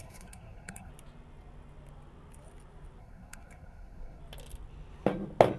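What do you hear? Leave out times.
Pliers gripping and bending the steel casing of a cylindrical lithium-ion cell, with small metallic clicks and scrapes.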